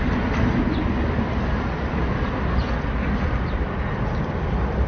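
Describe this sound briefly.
Outdoor background ambience: a steady low rumble and hiss, with a few faint, short bird chirps.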